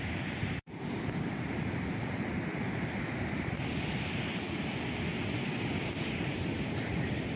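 Heavy surf pounding on the shore together with brown floodwater rushing over a rock ledge into the sea, a steady roar of water with wind buffeting the microphone. The sound breaks off for an instant about half a second in.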